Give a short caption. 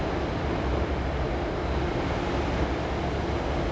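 MTR Island Line M-Train (Metro-Cammell electric multiple unit) running out of an underground station: a steady rumble of wheels and motors with a faint steady hum.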